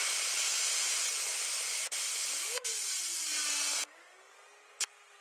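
A 60,000 PSI waterjet's high-pressure jet hissing loudly as it blasts against a roller skate wheel to spin it up, with a faint tone that glides up and then down in pitch. A little past halfway the hiss cuts off suddenly, leaving a faint steady tone and a couple of short clicks.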